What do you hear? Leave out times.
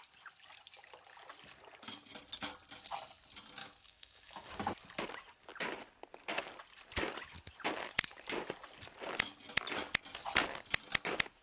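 Footsteps crunching in sand.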